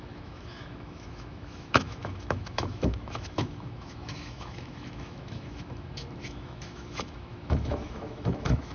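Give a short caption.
Scattered knocks and thumps of footsteps on a playground climbing structure, close to the microphone.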